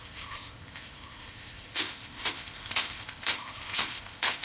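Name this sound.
blade chopping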